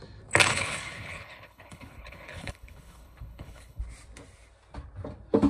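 Handling noise: a sudden clatter and rustle about half a second in that fades over a second or so, then scattered light clicks and knocks as small parts and tools are moved about.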